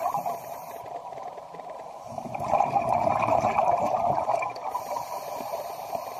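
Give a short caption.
Scuba diver breathing through a regulator underwater: a short hiss on each inhale.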